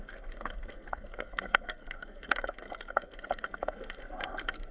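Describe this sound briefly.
Underwater crackle of many sharp clicks, dense and irregular, typical of snapping shrimp on a rocky reef.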